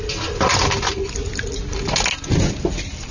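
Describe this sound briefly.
Water splashing and dripping in a steel bowl as cut eel and fish pieces are rinsed by hand and lifted out.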